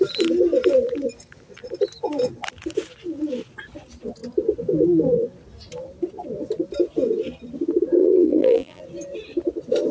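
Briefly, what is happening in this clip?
Domestic pigeons cooing: low, warbling coos repeated in runs with short pauses, and a few sharp clicks between them.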